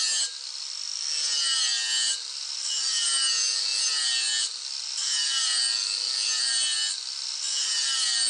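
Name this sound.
angle grinder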